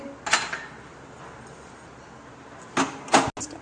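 A few brief handling knocks: one about half a second in and two close together about three seconds in, over a quiet background hiss.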